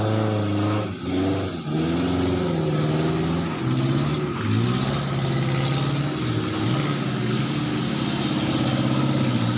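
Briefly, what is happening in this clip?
Off-road 4x4 engine revving up and down repeatedly as the vehicle drives through a muddy river bed.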